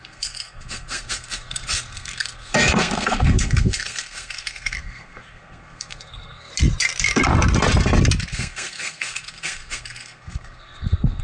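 Aerosol spray paint can hissing in two bursts of about a second or one and a half, about two and a half seconds in and again about six and a half seconds in, spraying through a metal stencil. Light metallic clicks and clinks from the stencil being handled fall between the bursts.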